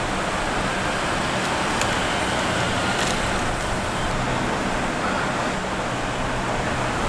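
Steady outdoor traffic noise, an even rushing haze with a low hum, with a few faint clicks over it.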